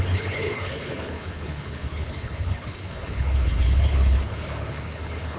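Moving vehicle's engine, road and wind noise: a low rumble with traffic noise, swelling briefly near the start and again about three and a half seconds in.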